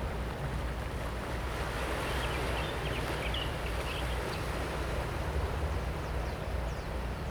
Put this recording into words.
On the coast, The sound of birds, Sound of the waves, High tide time, aircraft, Zoom H2n MS+XY